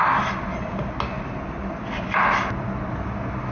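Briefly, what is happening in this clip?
Kitchen knife chopping through a cucumber onto a wooden cutting board.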